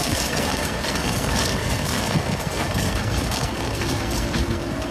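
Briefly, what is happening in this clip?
Plastic shopping cart rolling across an asphalt parking lot: a steady noise of the wheels on the pavement with scattered clicks.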